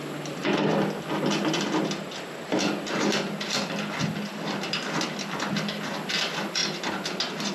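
Scattered light clicks and taps of small bolts being fitted by hand into the round metal flange on top of a fuel cell, with one louder click about half a second in.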